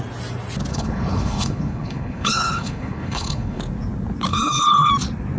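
A cat meowing twice: a short, high meow, then about two seconds later a longer, steadier one.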